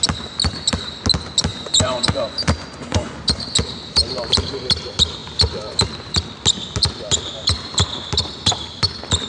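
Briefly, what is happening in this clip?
Basketballs dribbled hard on a hardwood court.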